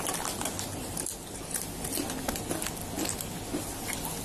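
A cat chewing crisp banana chips: a run of quick, irregular crunches and crackles.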